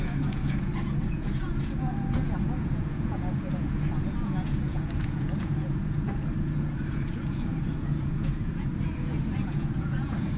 Yangpu District, Shanfhai - Line 8 (Shanghai Metro)
from Jiangpu Road station to Hongkou Football Stadium station, erhu, Binaural recording, Zoom H6+ Soundman OKM II
3 December 2013, ~13:00